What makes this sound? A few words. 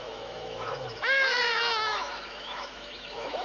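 animal call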